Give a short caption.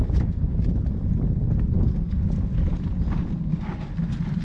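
Mountain bike ridden fast down a dirt trail: a continuous low rumble with many scattered clacks and rattles as the bike runs over rough ground.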